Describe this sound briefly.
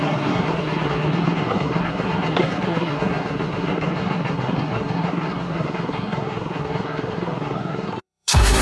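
Engine of a two-wheel hand tractor running steadily in place.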